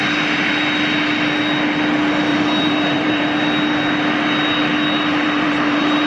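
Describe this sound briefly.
Jet airliners running on the apron: a steady even roar with a constant low hum and a thin, unchanging high whine.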